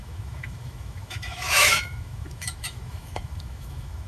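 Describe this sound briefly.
A metal spatula scraping across a frying pan under a slice of toast.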